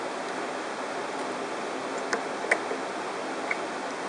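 A few faint ticks of a wire whip-finishing tool working tying thread around the head of a fly in the vise, over a steady hiss.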